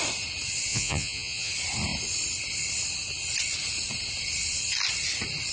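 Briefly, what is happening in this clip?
Steady high-pitched hiss of a night insect chorus.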